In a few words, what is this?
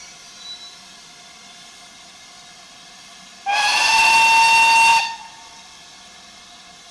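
steam locomotive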